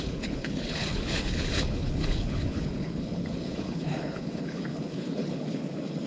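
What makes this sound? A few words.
wind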